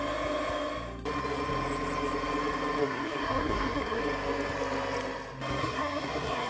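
Naumann NM-300 electric meat grinder running steadily as it minces strips of mutton, with an even motor hum; the sound breaks off and resumes abruptly about half a second in and again near the end.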